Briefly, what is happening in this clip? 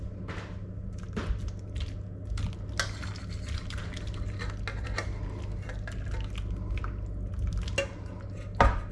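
Sweet and sour sauce being poured from a saucepan over pork in a metal roasting tray.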